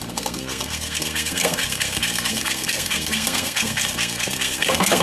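Wire whisk beating cornmeal porridge in an aluminium saucepan: rapid scraping and clinking of the wires against the pan, with a louder flurry about four and a half seconds in.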